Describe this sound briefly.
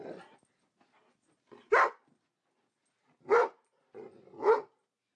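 Young Great Dane mix alarm-barking at a bug on the ceiling.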